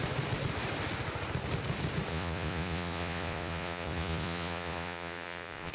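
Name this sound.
machine gun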